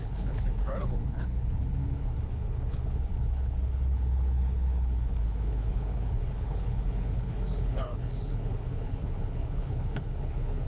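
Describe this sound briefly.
2020 Mercedes-AMG CLA 45's turbocharged 2.0-litre inline-four running with a steady low drone.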